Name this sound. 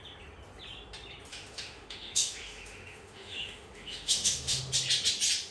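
budgie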